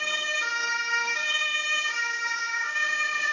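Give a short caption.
Emergency vehicle's two-tone siren sounding continuously.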